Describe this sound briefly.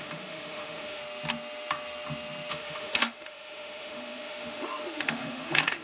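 Steel tubing clicking and knocking as the pieces of a welded frame are handled and fitted together on a workbench, over a steady hum.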